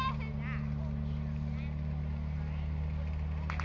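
M4 Sherman tank's engine running with a steady low drone as the tank drives across the grass, with a quick run of clicks near the end.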